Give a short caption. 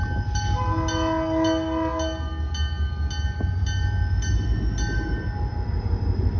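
EMD GP40-2LW diesel locomotive passing slowly, its engine a low rumble that grows louder as it draws alongside.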